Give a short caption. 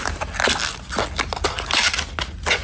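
Clear plastic protective film being peeled and crinkled off a hair clipper's plastic body.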